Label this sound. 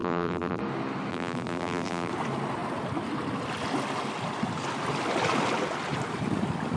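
boat engine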